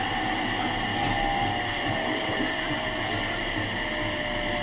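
Onboard running sound of a JR 701 series 5500-subseries electric train: a steady rumble and hum with a motor whine that slowly falls in pitch as the train slows.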